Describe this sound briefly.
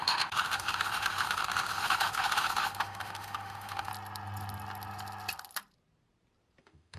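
1947 Piccolo electric coffee grinder running: a steady motor hum under the dense crackle of coffee beans being ground.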